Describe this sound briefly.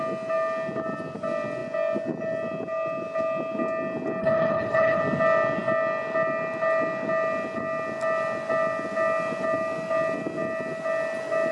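A Japanese railway-crossing warning bell ringing in a fast steady rhythm over the rumble and clatter of train wheels on the rails.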